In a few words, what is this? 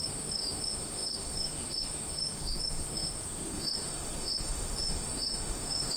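cricket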